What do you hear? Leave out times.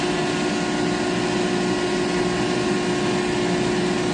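Ship's deck crane machinery running steadily, heard from inside the operator's cab: a constant hum with several steady tones that do not change in pitch.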